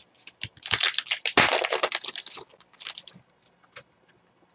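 Trading cards being handled on a tabletop: a quick run of clicking and rustling about a second in, with one sharp snap in the middle, then a few scattered ticks.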